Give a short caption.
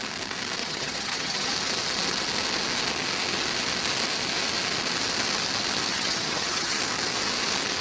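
Krazy Klock garden-fountain firework spraying jets of silver sparks.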